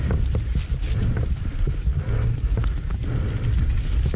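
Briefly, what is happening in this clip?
Mountain bike riding down a wet woodland trail: steady wind noise on the camera microphone, with scattered sharp knocks and rattles from the bike over rough ground.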